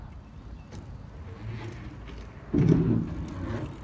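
BMX bike riding up to a jump over a stair set: the tyres are faint at first, then give a short, loud rumble about three seconds in.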